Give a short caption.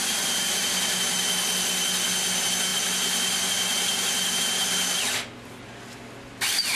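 Power drill running with a steady whine as an 11.5 mm bit bores through a rock-hard stabilized maple pen blank.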